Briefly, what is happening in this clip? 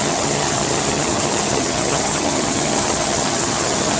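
Stepped waterfall and white-water rapids pouring steadily: a loud, even rush of falling water.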